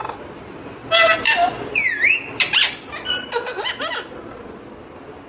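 Pet parakeet calling: a run of shrill squawks and chattering chirps, with a whistle that dips and rises in the middle, lasting about three seconds from about half a second in.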